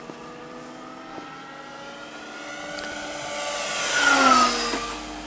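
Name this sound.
rc airplane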